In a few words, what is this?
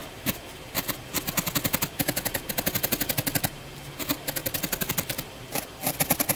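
felting needle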